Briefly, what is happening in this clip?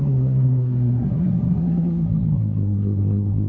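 Aprilia RS660's 659 cc parallel-twin engine through a low-mounted Mivv Delta Race exhaust, pulling through the gears on a ride.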